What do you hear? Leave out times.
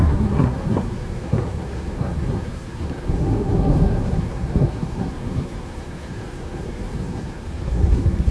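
Thunderstorm.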